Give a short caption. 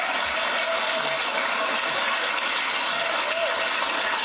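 A large audience applauding steadily, with some laughter mixed in.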